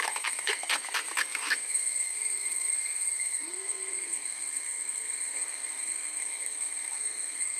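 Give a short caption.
A steel spoon beating egg in a black clay bowl.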